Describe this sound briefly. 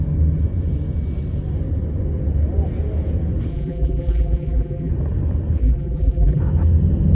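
Steady low rumble of city traffic.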